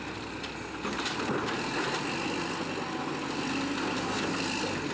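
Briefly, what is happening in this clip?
Mack LE garbage truck with an Amrep Octo automated side-loader: the diesel engine runs up to drive the hydraulics while the side arm grabs, lifts and dumps a trash cart into the hopper. Sharp knocks and bangs come from the cart and arm throughout.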